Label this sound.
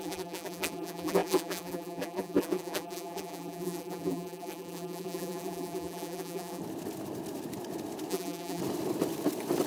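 skateboard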